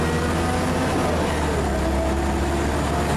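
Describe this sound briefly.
Cabin sound of a Scania L94IB bus under way: its rear-mounted Scania DSC9 9-litre six-cylinder turbo diesel and ZF 5HP500 five-speed automatic gearbox give a steady low drone with tones above it that rise in pitch as the bus gathers speed.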